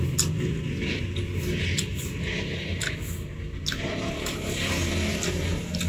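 Close-up chewing of crisp, unripe green mango: irregular crunches and wet mouth clicks, over a steady low hum.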